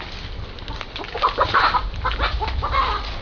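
Chickens clucking, with a few short calls about halfway through and again near the end, over faint footsteps on dry leaf litter.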